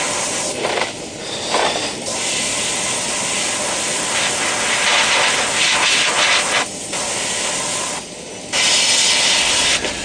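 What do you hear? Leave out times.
Airbrush spraying paint: a steady hiss of air, broken by several short pauses where the trigger is let off, with a few louder passes.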